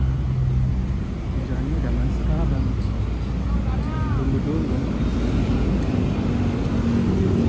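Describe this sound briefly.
Road traffic on wet asphalt: motorcycles and cars passing close by.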